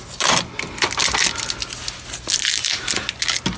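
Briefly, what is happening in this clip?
Blue packing tape being peeled off a new printer's plastic case, a run of short, irregular rips and crinkles.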